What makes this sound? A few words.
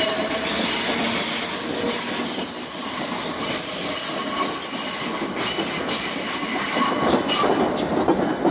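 train wheels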